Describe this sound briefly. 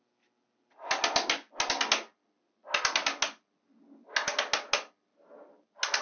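Small neodymium magnetic balls snapping together.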